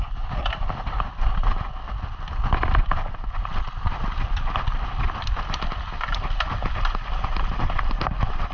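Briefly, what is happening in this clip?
Mountain bike rolling fast over a bumpy dirt trail: tyres crunching on dirt and gravel while the chain and frame rattle with frequent sharp clicks and knocks over the jolts, over a constant low rumble.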